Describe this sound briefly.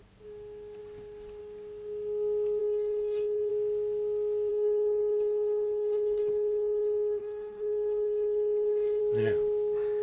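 Steady single beat-note tone from the Uniden 2020 transceiver's receiver: the signal generator's carrier being received on the 21 MHz band while the RF preamp is aligned.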